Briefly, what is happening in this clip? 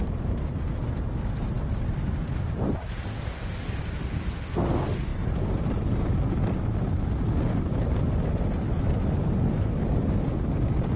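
Wind buffeting the microphone over the steady engine and road noise of a pickup-truck taxi, heard from its open rear bed as it drives.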